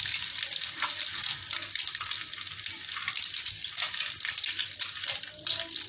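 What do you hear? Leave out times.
Beaten egg deep-frying in plenty of hot oil in a wok, sizzling and crackling steadily as it is rolled onto a bamboo skewer.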